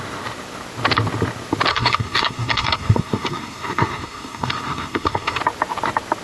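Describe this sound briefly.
Irregular clicks, taps and rubbing from a baitcasting rod and reel being handled close to the microphone. They come in clusters with quieter gaps between.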